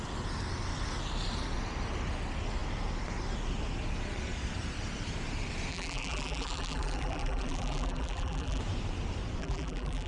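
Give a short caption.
City street traffic.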